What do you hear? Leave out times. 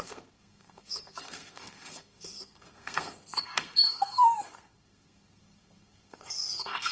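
Puppy whimpering in short high whines while rustling and crinkling a paper bag of cleaning cloths. The whines and rustling come in bursts.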